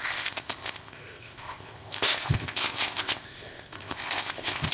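Plastic lure packaging crinkling and rustling as hands handle and pull open a bag of soft plastic baits, with a louder burst of crackling in the middle.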